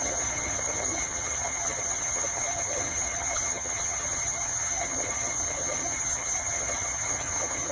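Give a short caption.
Laser engraver running a burn: a steady fan hiss with a constant high whine, under short, rapidly shifting whirring notes from the stepper motors as the turntable and laser head step along.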